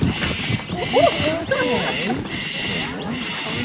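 Kangaroos hopping over dry dirt: a run of soft thumps, with people's voices in the background.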